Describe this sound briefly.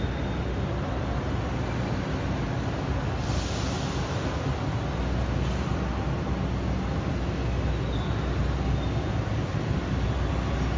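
Railway station concourse ambience: a steady low rumble fills the hall.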